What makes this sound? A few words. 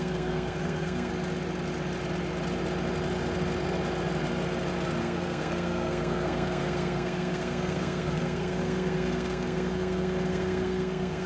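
lawn mower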